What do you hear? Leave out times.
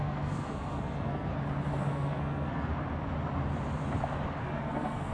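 Steady rumble of motor traffic with a low engine hum.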